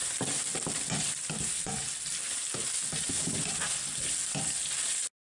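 Minced meat and chopped onion sizzling in a frying pan while a wooden spatula stirs and scrapes through them, with irregular knocks of the spatula against the pan. The sound cuts off suddenly about five seconds in.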